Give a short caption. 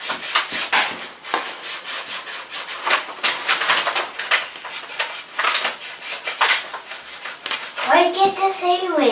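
Irregular light clicks and rubbing from hands sewing beads onto a crocheted hat at a table.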